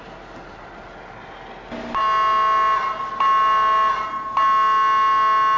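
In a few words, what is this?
train horn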